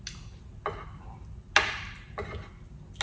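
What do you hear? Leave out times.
Metal fork clinking and scraping against a dinner plate while cutting food.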